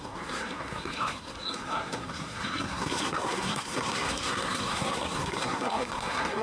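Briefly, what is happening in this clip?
A four-in-hand team of horses pulling a marathon carriage through an obstacle: hooves and carriage wheels on soft ground, with repeated shouted calls that rise and fall in pitch, loudest in several waves as the team passes.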